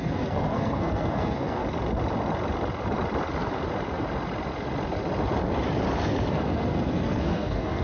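Motorcycle running steadily as it rides along a road, its engine noise mixed with road and rushing-air noise.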